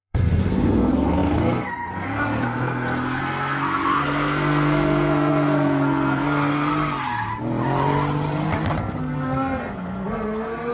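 Car engine revving hard while its rear tyres spin in a burnout, tyre squeal running over the held high engine note. Near the end the engine pitch climbs steadily as a car accelerates.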